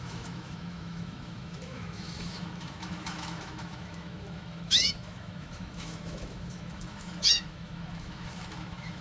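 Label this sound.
canary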